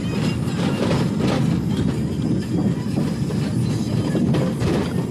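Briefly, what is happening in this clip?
Road noise heard inside a moving car's cabin: a steady low rumble of tyres and engine.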